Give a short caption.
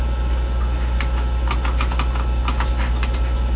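Computer keyboard keys pressed.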